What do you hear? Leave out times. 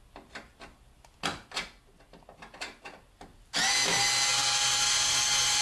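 Hand-held cordless electric screwdriver backing out a Torx screw from a Jeep Wrangler's headlight retaining ring. Light clicks come first as the bit is set on the screw.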